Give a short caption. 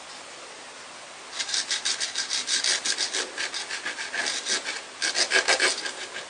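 Charcoal pencil scratching across a canvas sheet in quick, rapid strokes as a boat outline is sketched, with two short pauses where the pencil lifts off.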